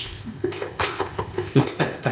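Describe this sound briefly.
Plastic candy wrapper being opened.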